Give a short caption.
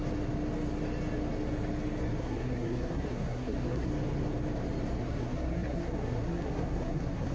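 Semi-truck engine idling, heard from inside the cab: a steady low rumble with an even hum over it.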